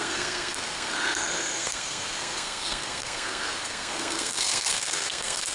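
Footsteps through dry leaf litter and undergrowth, with twigs snapping and branches brushing past; a denser stretch of crackling and rustling about two-thirds of the way through.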